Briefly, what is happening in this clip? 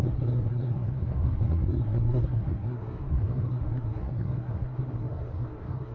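Steady low rumble of outdoor background noise, with a faint high steady whine above it.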